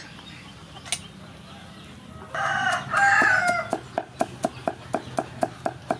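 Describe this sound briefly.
Cleaver chopping on a wooden chopping board.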